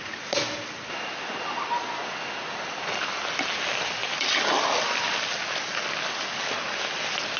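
Jackfruit curry sizzling in an earthen pot over a wood fire while a ladle stirs it, with clicks and scrapes of the ladle against the pot through the second half. A single sharp knock comes under half a second in.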